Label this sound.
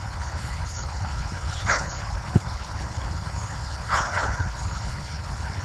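fox and dog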